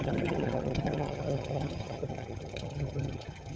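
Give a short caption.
Scuba diver breathing through a regulator, heard underwater.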